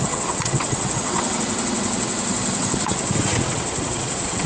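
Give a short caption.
Insects chirring.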